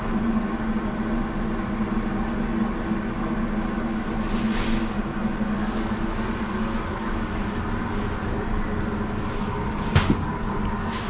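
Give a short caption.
Steady low hum with a faint tone inside an enclosed Ferris wheel gondola as it rides up from the boarding platform.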